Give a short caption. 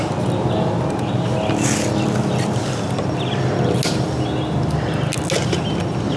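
Knife blade working a square notch into a green wooden pole: a few sharp, isolated clicks of the blade in the wood.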